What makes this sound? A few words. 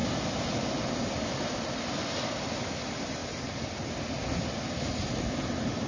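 ocean waves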